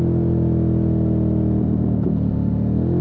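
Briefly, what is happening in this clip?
KTM 1290 Super Adventure S's V-twin engine through an aftermarket Wings exhaust, heard from the rider's seat. The revs wind down off the throttle.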